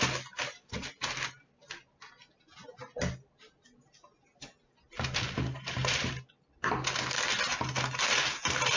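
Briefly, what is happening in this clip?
Wax paper crinkling and rustling as a sheet is handled and folded around a book, in irregular crackly bursts with short pauses between.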